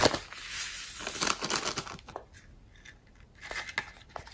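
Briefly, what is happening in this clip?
Small clear plastic bags of glitter and sequins crinkling as they are handled, opened and squeezed empty over a dish of slime. The crinkling comes in several bursts with quiet gaps between.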